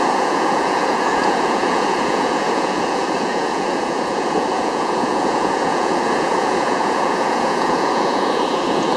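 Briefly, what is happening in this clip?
Sea waves breaking and foaming right at the shoreline: a continuous rushing wash of surf that stays at an even level, with no single crash standing out.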